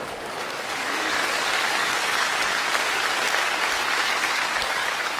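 Studio audience applauding and laughing; the applause swells about half a second in and holds steady.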